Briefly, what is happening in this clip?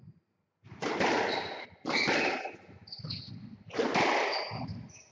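Squash rally.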